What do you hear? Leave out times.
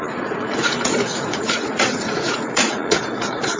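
Cut almonds and cashews frying in ghee in a nonstick kadai: a steady low sizzle with scattered sharp clicks and taps as a spatula stirs them.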